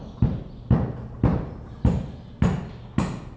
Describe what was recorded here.
my neighbour is cleaning his carpet after a party